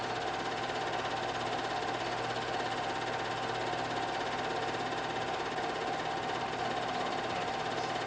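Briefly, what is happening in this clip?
Film projector running with a steady mechanical whir as old home-movie reels are played back.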